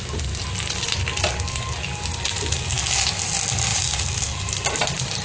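Thin patishapta batter crepe sizzling steadily on a hot oiled pan as it is rolled up with a metal spatula, with a few short clicks and scrapes from the spatula.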